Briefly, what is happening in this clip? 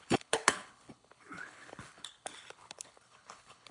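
A dog eating wet food from a stainless steel bowl: chewing and crunching mixed with sharp clicks and knocks.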